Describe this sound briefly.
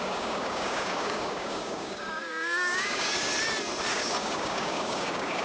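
A motor vehicle running on the move, with a steady loud rush of engine and wind noise.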